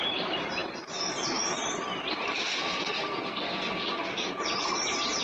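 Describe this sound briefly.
Wild songbirds chirping and calling over and over in woodland, many short quick notes overlapping.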